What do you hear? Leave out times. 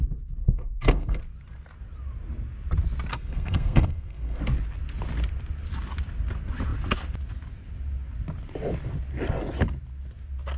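Suitcases being handled in a car's open boot: repeated knocks, thuds and rustling as the bags are shifted, over a steady low rumble.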